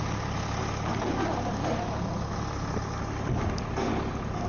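Steady low hum of a vehicle engine idling, with a single dull thump about three and a half seconds in.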